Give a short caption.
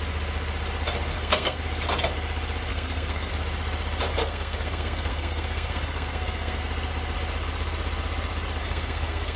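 Norwood HD36 portable bandsaw mill's gas engine running steadily at idle, with a few sharp knocks as the log is set on the bed.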